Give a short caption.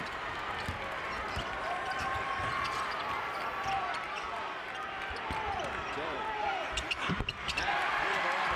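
Live college basketball in an arena: a ball bouncing on the hardwood court under a constant murmur of crowd voices.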